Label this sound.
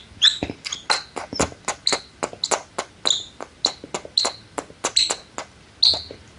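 lovebird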